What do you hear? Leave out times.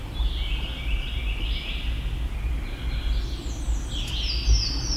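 Songbirds singing, repeated runs of high notes stepping downward, over a steady low rumble.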